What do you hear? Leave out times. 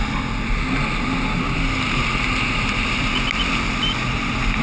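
Knocks from the helmet-mounted camera being handled.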